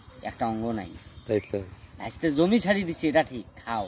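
A man talking in short bursts over a steady, high-pitched chorus of insects.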